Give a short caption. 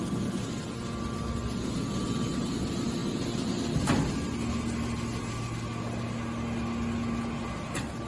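Hydraulic power unit of a horizontal scrap metal baler running steadily: the electric motor and hydraulic pump hum with a steady whine as the press's hydraulic cylinders work.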